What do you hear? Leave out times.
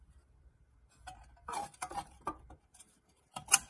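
Small metal clicks, scrapes and clinks of a pick tool working the bent tabs on a pressed-steel Tonka toy truck chassis.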